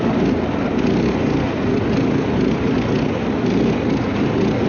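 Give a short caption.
Small single-cylinder engines of a four-engined, 848cc four-wheel-drive go-kart running steadily under throttle as it drives, heard up close from beside one of the engines.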